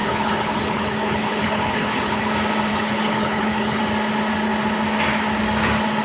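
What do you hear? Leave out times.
Doosan 500LCV excavator's diesel engine idling steadily.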